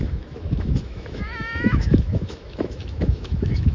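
Irregular thudding steps on a trail, with a short, high-pitched rising call about one and a half seconds in.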